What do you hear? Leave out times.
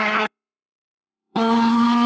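Hillclimb race cars, small Simca 1000-type saloons, accelerating hard uphill. In each of three short runs the engine note climbs through the revs and drops sharply at the gear changes.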